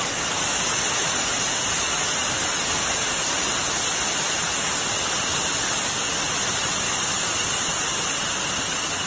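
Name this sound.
waterfall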